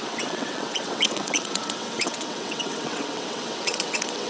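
Small birds chirping: scattered short, high chirps over a faint outdoor hiss, with a few light clicks.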